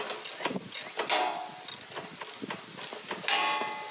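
Hand wrenches and a socket clicking and clinking on metal as they work a nut on a riding lawn mower's front steering linkage, with a rapid run of ratchet-like clicks. A louder metal clink rings briefly about three and a half seconds in.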